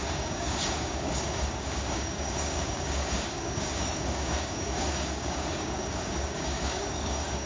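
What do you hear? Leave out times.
Interior ride noise of an R68A subway car running along the line: a steady, heavy rumble of wheels on rail, with scattered sharp clicks as the wheels pass over rail joints and a thin steady high whine.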